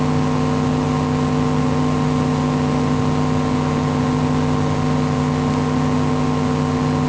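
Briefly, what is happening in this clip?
Steady electrical hum made of several held tones over faint hiss, with no other events; it becomes slightly louder.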